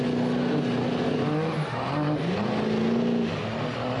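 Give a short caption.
Lifted diesel pickup truck's engine revving hard under load in a tug of war.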